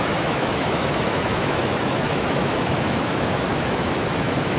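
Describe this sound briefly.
Mountain stream rushing over rocks below a waterfall.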